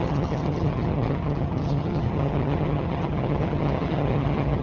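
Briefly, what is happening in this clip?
Wind buffeting a GoPro camera's microphone hoisted to the top of a sailboat's mast, a loud, steady low rumble with occasional faint ticks.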